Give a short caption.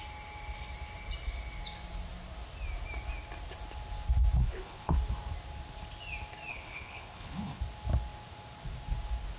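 Small songbirds chirping and calling in short phrases, with one longer whistled note. Several low thumps are scattered through.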